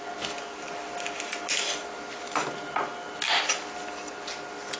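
A knife cutting through a celery stalk on a wooden table: a handful of sharp clicks and crisp cracks, the loudest about three and a half seconds in.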